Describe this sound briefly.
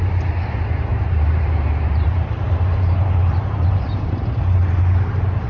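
Truck engine running with a steady low drone and rumble as the vehicle rolls slowly.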